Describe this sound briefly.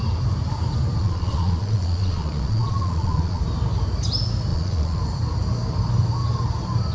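Outdoor tropical ambience: a constant high buzz of insects, with a softer warbling chatter in the background and a few short, high, falling chirps, over a steady low hum.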